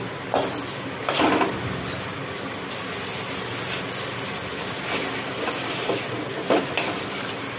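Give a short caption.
Marinated mutton tipped from a steel bowl into a clay pot and stirred with a wooden spatula: scattered clinks, knocks and scrapes of bowl and spatula against the pot, over a steady faint hiss.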